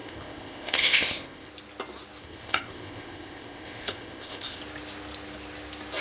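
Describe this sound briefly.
A long metal spoon stirring thick beef curry in a metal karahi, scraping and clinking against the pan.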